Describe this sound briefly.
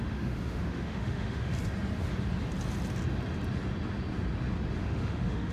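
Freight cars of a long mixed freight train rolling steadily past at a grade crossing: a continuous low rumble of wheels on rail, muffled as heard from inside a stopped car.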